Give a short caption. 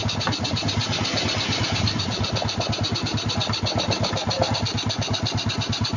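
Yamaha Mio Soul scooter's single-cylinder four-stroke engine, fitted with a Supra carburettor and running without an air filter, idling steadily.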